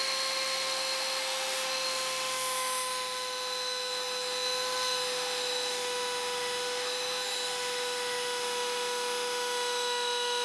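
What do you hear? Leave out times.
Bosch PMR500 trim router mounted in a router table, running at high speed with a steady whine while a bearing-guided bit trims a plastic pickguard.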